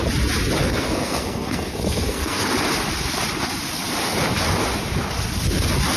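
Water rushing and splashing along a sailing yacht's hull as it moves through the sea, with wind buffeting the microphone. The rush swells louder a couple of times, about two and a half and five and a half seconds in.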